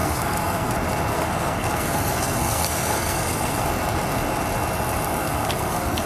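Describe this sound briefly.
Single-burner gas canister stove running steadily under a pan of sausages and fries, the food frying in it; a constant hiss with a few faint ticks.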